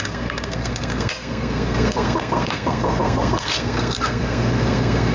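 Ring-pull lids of tinned fish cans being levered up and peeled open: sharp metal clicks and snaps from the tabs and lids, with a quick run of small ticks about one and a half seconds in.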